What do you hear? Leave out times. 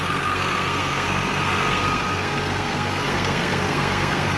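New Holland Fiat 480 tractor's diesel engine running steadily, driving a wheat thresher through its PTO shaft, with a thin steady whine above the engine's beat.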